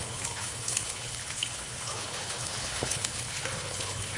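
Rain falling steadily, an even hiss with scattered sharp ticks of single drops.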